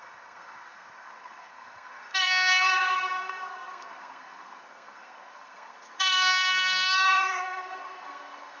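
Electric locomotive EP09's horn sounding two blasts about four seconds apart, each held steady for about a second and then fading away. It is the Rp1 'attention' warning signal given by the approaching train.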